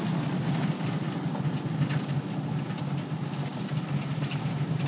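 Car driving slowly on a dirt road, heard from inside the cabin: a steady low engine hum under a haze of tyre and road noise, with a few faint knocks.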